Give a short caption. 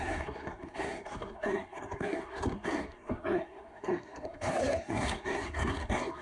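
Boerboel play-growling, a run of short growls that goes on throughout.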